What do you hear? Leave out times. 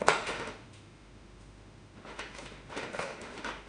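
Plastic snack bag of banana chips crinkling as it is handled and cut open with scissors: a run of sharp crackles and snips.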